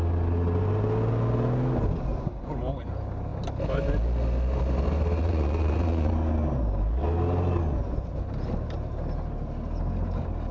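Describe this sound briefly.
Turbocharged Nissan Patrol GQ's TB42 straight-six engine revving up and down under load as the truck is winched and driven up a steep bank.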